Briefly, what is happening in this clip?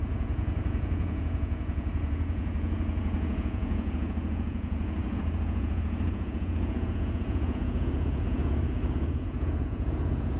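Steady low rumble of a 2005 Suzuki GSX-R750 rear wheel rim spinning fast on a spin-test stand's axle, with a fine rapid pulsing and no change in speed.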